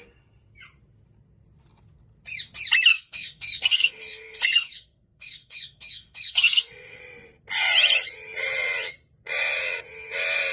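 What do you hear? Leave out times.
Parakeet squawking.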